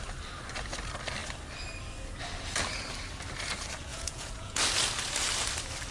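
Black pepper vine leaves and stems rustling as short runner cuttings are cut from the vine with a knife and pulled free, with a few sharp clicks. The loudest rustling comes about five seconds in and again near the end.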